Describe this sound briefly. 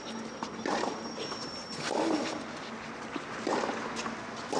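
Tennis rally on a clay court.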